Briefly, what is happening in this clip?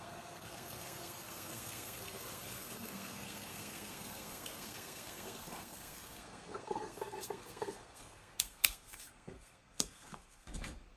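A faint steady hiss of room ambience.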